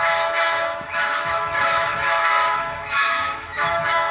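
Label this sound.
train horn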